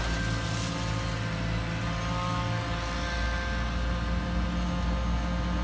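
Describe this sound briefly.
Radio-controlled hydraulic excavator's electric hydraulic pump humming steadily as the boom and bucket move.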